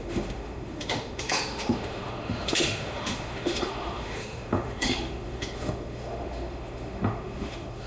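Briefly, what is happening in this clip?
Scattered metal clicks, clinks and light knocks as a PCP air rifle's parts are handled and pulled apart by hand.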